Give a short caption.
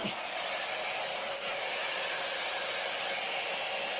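Dyson upright vacuum cleaner running steadily, its hose brush tool being drawn through a long-haired cat's fur.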